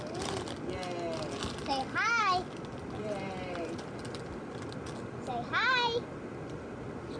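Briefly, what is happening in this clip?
A toddler's short high-pitched vocal sounds.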